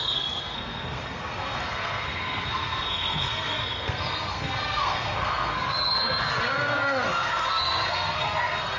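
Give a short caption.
Indoor volleyball rally.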